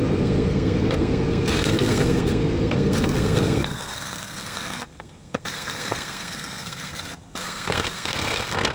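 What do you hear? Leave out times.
Metalwork on a tractor PTO driveshaft.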